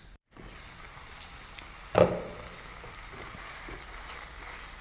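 Thick yogurt-and-spice marinade sizzling as it fries in a nonstick pan and is stirred with a silicone spatula, at the stage of cooking it down until the oil separates. One short sharp knock about two seconds in is the loudest sound, and the sizzle cuts out for a moment near the start.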